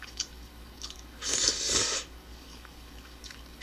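Mouth eating instant ramen noodles: one loud slurp about one and a half seconds in, lasting under a second, with faint chewing and small clicks around it.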